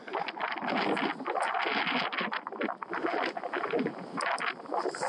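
Wind buffeting the camera's microphone outdoors, an uneven rushing noise that starts just under half a second in and keeps going.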